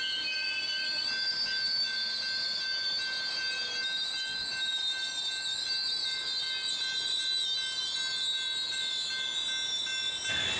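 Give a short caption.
Amtrak bilevel Superliner passenger cars roll by, their wheels squealing in several high, steady tones.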